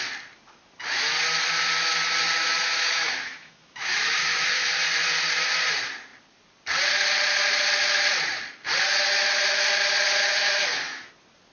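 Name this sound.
gear motor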